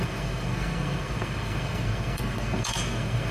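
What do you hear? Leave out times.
Fingers handling an iPhone 6: a few light clicks and taps.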